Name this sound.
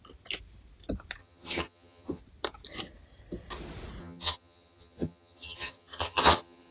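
slime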